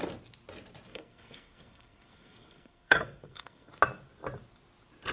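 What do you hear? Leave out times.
Bearings being tapped into a steel drive bracket with a hammer and brass drift.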